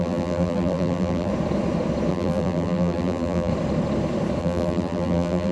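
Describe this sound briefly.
Caterpillar C13 ACERT diesel of a NABI 40-SFW transit bus heard from on board, running steadily at low speed.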